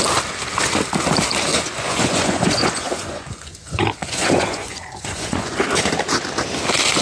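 Rottweiler sniffing and snuffling hard with its nose pushed into dry brush and snow, in short irregular bursts.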